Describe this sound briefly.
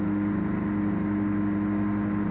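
Quicksilver ultralight aircraft's engine running steadily.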